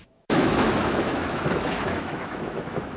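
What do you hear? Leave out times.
Thunder.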